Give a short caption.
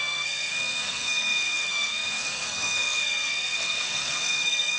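500 RPM geared pneumatic air drill running steadily, a hiss with a high whine, turning a Jiffy mixer blade to blend the two-part sealant in its can.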